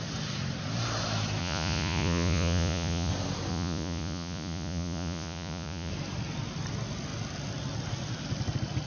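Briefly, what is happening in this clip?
A motor engine running steadily nearby, its low hum swelling and fading like passing motor traffic.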